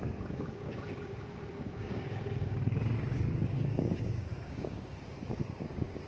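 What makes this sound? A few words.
background noise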